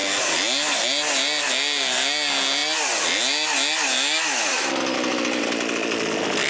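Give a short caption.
Poulan Pro PP4218A 42cc two-stroke chainsaw engine running while its carburettor mixture screws are tuned, revving up and dropping back again and again.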